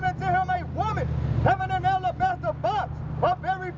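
A man's voice reading scripture aloud in short phrases through a handheld microphone and megaphone, over a steady low rumble of street traffic that swells briefly near the middle.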